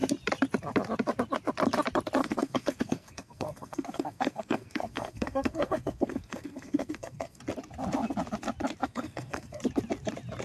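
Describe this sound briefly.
Chickens pecking cracked corn off a plastic chair seat: a rapid, continuous patter of beak taps.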